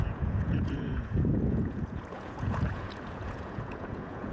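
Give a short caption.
Wind buffeting the microphone over the steady wash of surf.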